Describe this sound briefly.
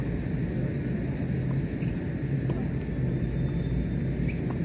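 Steady low rumble with a hum, over which a few faint, sharp pops of tennis rackets striking the ball come during a doubles rally.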